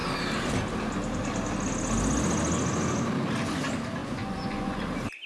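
Automated side-loader garbage truck running while its hydraulic arm lifts and tips a wheeled trash cart; a steady, dense mechanical noise that stops abruptly near the end.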